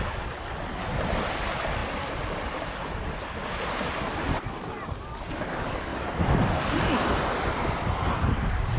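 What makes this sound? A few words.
ocean waves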